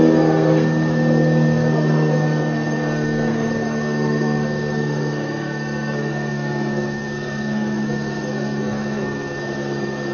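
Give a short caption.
A steady low hum made of several slowly drifting tones, with a thin, constant high whine above it.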